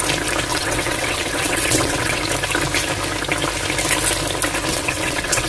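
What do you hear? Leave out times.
Battered eggplant slices sizzling and crackling in hot oil in a frying pan.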